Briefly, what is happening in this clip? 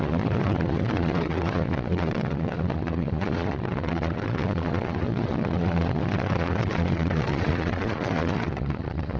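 Wind buffeting the microphone of a camera on a moving motorcycle, a loud rough rush with gusty spikes, over road noise from the ride.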